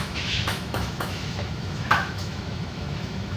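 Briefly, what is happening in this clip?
Table tennis rally.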